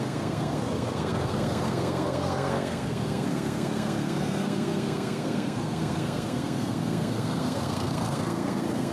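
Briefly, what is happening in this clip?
Outdoor background of people's voices and motor-vehicle noise, steady throughout, with a few brief higher-pitched sounds over it.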